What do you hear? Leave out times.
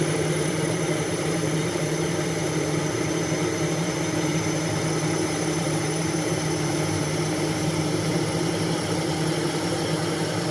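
CNC router spindle running and milling slots in an aluminium composite panel.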